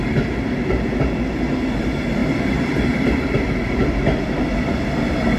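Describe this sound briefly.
Double-deck regional passenger train rolling past close by, a steady sound of wheels on rail with a few clicks from the wheels over the track.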